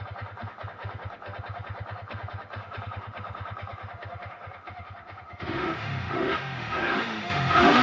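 Yamaha Vixion's 150 cc single-cylinder four-stroke engine idling evenly. About five seconds in it gets suddenly louder as the throttle is blipped, the revs rising and falling.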